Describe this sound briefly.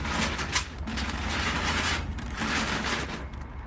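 Steel tie-down chain rattling and clanking as it is pulled over a wooden cable reel, in several scraping runs with sharp clinks, over a steady low rumble.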